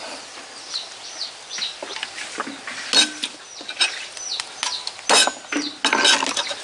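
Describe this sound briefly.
A large kitchen knife chopping on a round wooden cutting board. A few separate knocks come first.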